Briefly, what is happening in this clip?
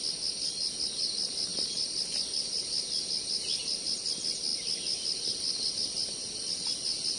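Loud chorus of insects.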